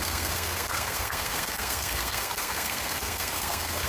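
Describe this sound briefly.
Steady rain falling on garden foliage: an even hiss of rainfall dotted with the patter of individual drops, and now and then a single louder drip.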